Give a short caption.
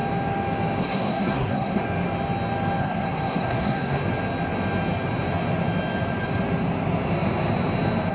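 CNC router spindle running at speed while it routes grooves into a wooden board. A steady high whine sits over a dense cutting noise, and the whine's pitch lines come and go as the cutter moves along the groove.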